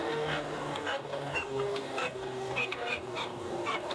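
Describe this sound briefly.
Stinson L-1's Lycoming R-680 nine-cylinder radial engine being turned over by its starter, with the propeller turning slowly.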